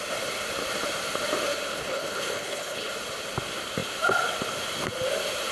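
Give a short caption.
Steady rush of running water in a cave, with scattered knocks and clicks over it.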